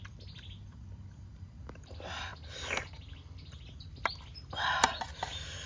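Birds chirping faintly over a low steady background. A metal spoon scrapes through sauce on a plate twice, with a few sharp clicks.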